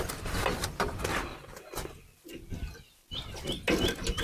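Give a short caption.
Steel wire rope being handled and looped onto a tractor's drawbar hook: faint irregular rustling, scraping and clicking of cable against metal.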